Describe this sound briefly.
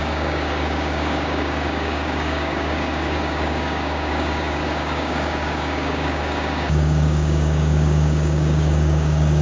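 Wood-Mizer LT40 Wide portable bandsaw mill running steadily, its engine driving the band blade through a walnut log.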